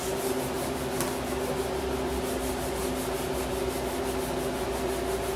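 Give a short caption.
Fingers rubbing a vinyl decal firmly onto a Can-Am Ryker's plastic side panel to press the adhesive down, a steady unbroken rubbing, over a constant low hum.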